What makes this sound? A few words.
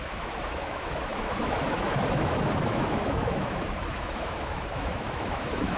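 ocean waves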